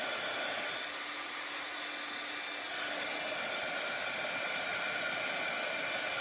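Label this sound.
heat tool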